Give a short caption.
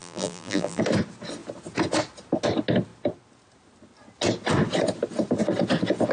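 Hand screwdriver driving the corner screws back into a plastic generator inlet box, a rapid clicking and scraping that comes in several runs with short pauses between screws.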